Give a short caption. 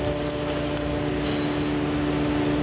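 Stick-welding arc with a 1/8-inch 308 stainless electrode at about 127 amps, hissing and crackling steadily during a vertical-up pass, over a steady machine drone.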